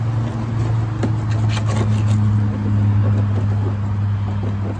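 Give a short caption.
A motor vehicle's engine running nearby.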